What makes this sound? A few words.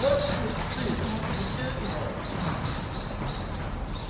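bird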